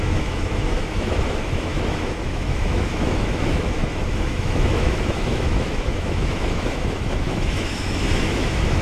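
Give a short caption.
Steady wind rush buffeting the camera's microphone on a motorcycle at highway speed. It is a loud, even roar with the engine largely buried beneath it.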